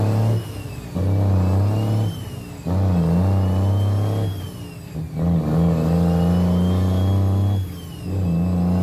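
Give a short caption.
Cummins L10 diesel engine in an International truck, heard from inside the cab, pulling up through the gears of a 13-speed transmission. The revs climb in each gear, with a whine rising alongside.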